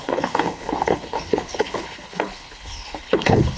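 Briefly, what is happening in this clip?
A freshly chainsaw-milled wooden slab being pushed and slid along the top of the log: irregular wooden scraping, knocks and bumps.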